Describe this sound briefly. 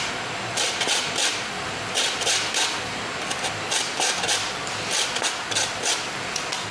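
Orange zest being grated on a stainless steel box grater: quick rasping strokes of the peel across the fine teeth, in short runs with brief pauses between them.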